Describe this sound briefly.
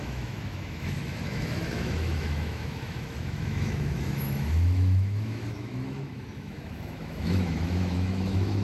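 Street traffic: vehicle engines running and passing close by.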